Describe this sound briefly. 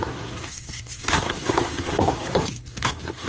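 Soft, powdery blocks of gym chalk being squeezed and crushed by hand, crumbling with a steady run of irregular crunches and crackles.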